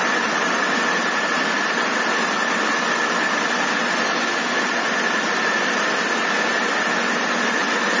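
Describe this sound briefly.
Lohia LSL6 circular looms running, weaving tubular polypropylene raffia fabric: a loud, steady mechanical din with a high, even whine over it.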